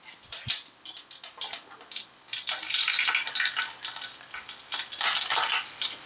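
Mustard seeds crackling and popping in hot oil in a pan, the tempering (tadka) step: faint irregular pops, thickest about three seconds in and again about five and a half seconds in. The crackling is the sign that the oil has reached frying heat.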